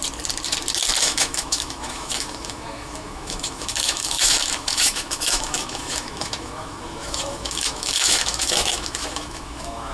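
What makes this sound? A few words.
foil wrapper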